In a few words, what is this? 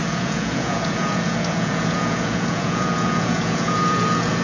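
backup alarm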